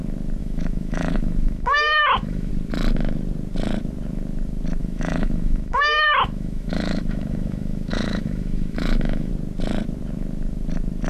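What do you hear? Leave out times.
Cat meowing alarm sound.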